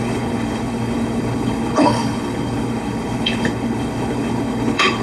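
A spoon knocking against a small cup while scooping food out of it: two sharp clicks about three seconds apart, with a few faint ticks between them.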